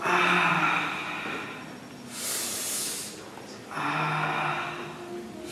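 A man breathing heavily, with two long, low moaning breaths out, each followed by a sharp, hissing breath in, about every three seconds.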